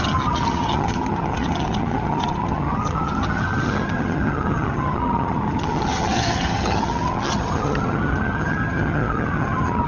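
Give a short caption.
A siren wailing.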